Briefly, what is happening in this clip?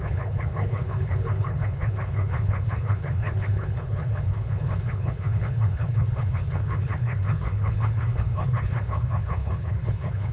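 Steam locomotive working along with a rapid, even chuffing from its exhaust over a steady low rumble.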